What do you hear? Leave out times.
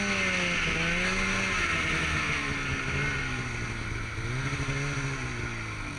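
Snowmobile engine running under throttle through powder.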